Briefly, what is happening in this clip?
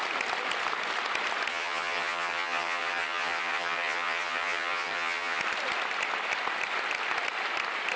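A large audience applauding: dense, steady clapping that holds at an even level throughout.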